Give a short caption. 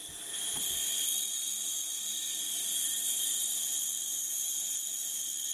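Pégas fine-cut band saw running, its blade cutting through a thick wooden block.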